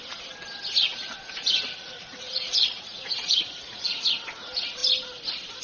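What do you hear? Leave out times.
Chicks peeping over and over.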